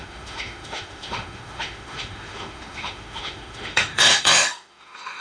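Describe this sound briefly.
Kitchen dishes and utensils clinking and knocking while a sandwich is put together.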